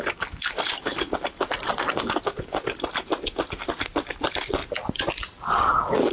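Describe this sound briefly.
A person chewing and crunching on food from a bowl of spicy hotpot. Many small wet mouth clicks run on steadily, with louder bites a few times.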